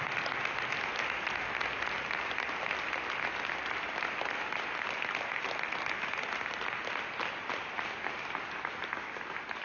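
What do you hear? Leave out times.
Congregation applauding at length in a church.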